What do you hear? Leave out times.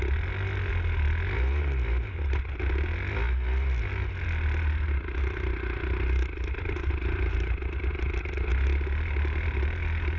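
Enduro dirt bike engine running continuously and revving up and down with the throttle, heard from a camera mounted on the bike, over a constant deep rumble.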